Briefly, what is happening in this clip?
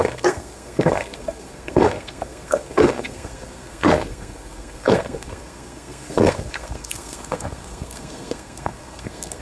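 Close-miked gulping of carbonated soda drunk straight down from a glass.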